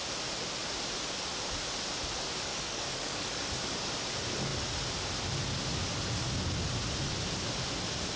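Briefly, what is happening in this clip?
Heavy rain pouring down in a steady, dense hiss.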